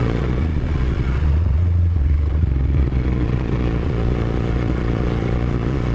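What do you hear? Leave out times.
Suzuki GSX-S125's single-cylinder four-stroke engine running as the motorcycle rides at town speed, heard from the bike over a steady rumble.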